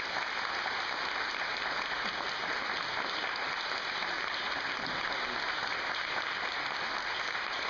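Audience applauding, breaking out at once and holding steady.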